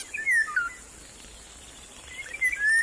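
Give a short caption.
Songbirds whistling in short gliding notes.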